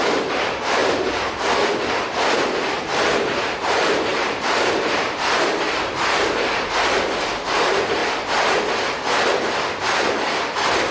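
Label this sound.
rug brushing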